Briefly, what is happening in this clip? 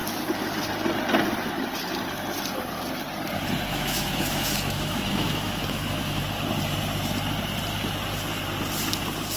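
Kubota M6040SU tractor's four-cylinder diesel engine running steadily under load as it hauls a trailer through deep mud.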